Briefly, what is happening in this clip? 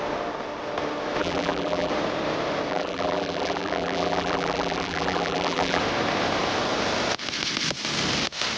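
F-35 Lightning II's Pratt & Whitney F135 jet engine running on the runway.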